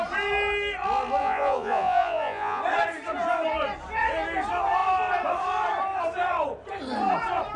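Crowd of spectators yelling and shouting over one another. One voice holds a cry for about half a second near the start.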